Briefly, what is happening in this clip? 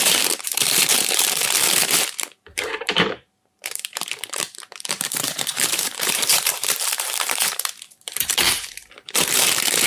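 Clear plastic bag crinkling and rustling as it is handled, in bursts separated by short pauses.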